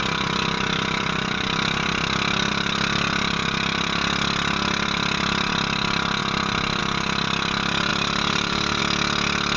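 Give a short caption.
Small inboard engine of a motorized outrigger boat (bangka) running steadily under way, with water rushing past the hull.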